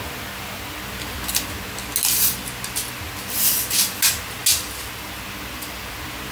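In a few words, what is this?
clicks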